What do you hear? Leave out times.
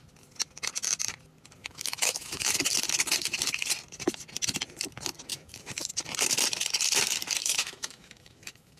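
Plastic shrink-wrap being torn and peeled off a toy capsule ball.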